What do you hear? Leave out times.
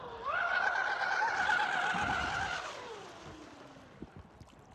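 Twin brushless electric motors of a 24S RC catamaran speedboat whining at high speed.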